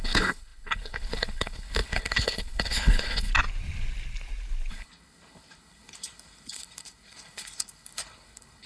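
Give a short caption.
People's voices over a steady low rumble, with sharp knocks now and then.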